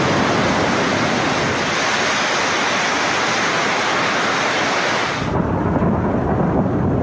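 Heavy thunderstorm rain hissing steadily. About five and a half seconds in, the sound switches abruptly to a duller, deeper noise with more low rumble.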